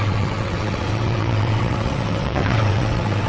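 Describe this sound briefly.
JCB backhoe loader's diesel engine running steadily, its note growing and easing in level as the boom and bucket work.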